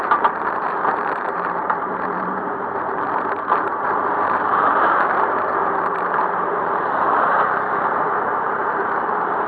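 Steady road traffic noise heard from a moving bicycle. There are two sharp rattles about half a second in and another just before four seconds, typical of the bike jolting over the road surface.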